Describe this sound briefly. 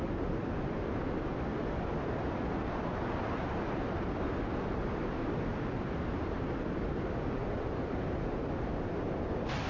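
Storm wind and heavy seas at sea: a steady rushing noise that swells a few times.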